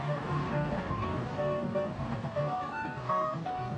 Wyspa Sobieszewska, Gdańsk, Poland - Grajace automaty
Grajace automaty rec. Rafał Kołacki